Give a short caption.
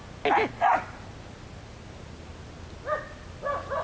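A dog barking angrily in runs of short, sharp barks with pauses between.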